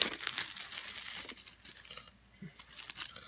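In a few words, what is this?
shrink wrap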